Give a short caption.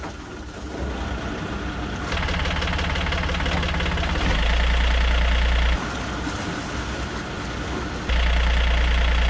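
Sailboat's inboard engine running in forward gear, heard close up.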